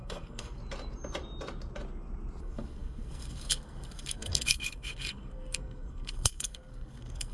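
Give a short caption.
Metal hand tools and brass refrigerant-hose fittings clicking and clinking as they are handled.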